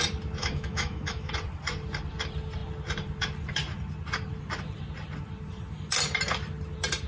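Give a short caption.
Irregular metallic clinks and clicks as a bolt is threaded through a steel hitch-mount tube and a flat stamped wrench is fitted and turned on its head to pull the shaft tight, over a steady low hum.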